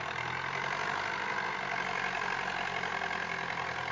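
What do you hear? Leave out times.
Diesel farm tractor engine running under load as it pulls a disc harrow through rough, freshly dug soil. The sound swells and dips a few times as it works.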